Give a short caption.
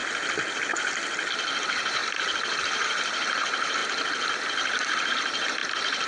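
Steady rushing and bubbling of water, muffled as heard by a camera held underwater in a flowing spring pool.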